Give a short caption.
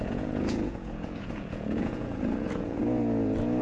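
Off-road motorcycle engines revving up and down in short repeated bursts.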